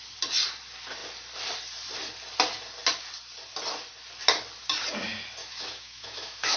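A metal spoon scraping and clinking irregularly against a steel pan as chicken and spice masala are stirred, over a steady sizzle of frying.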